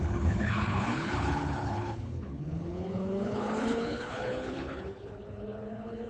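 Drag-racing cars launching from the start line, their engine notes climbing in pitch and dropping back at each gear change, about three rising sweeps as they pull away. A hissing burst comes under the first sweep.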